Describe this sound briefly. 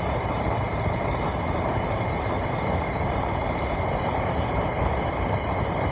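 Homemade bucket furnace's gas burner firing to melt aluminum scrap: a steady rushing noise of flame and air that holds one level throughout.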